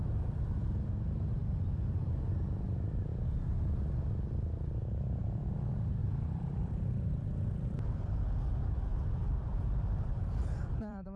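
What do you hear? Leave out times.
Riding a motor scooter in dense motorcycle traffic: loud, steady wind rumble on the action camera's microphone over road and engine noise.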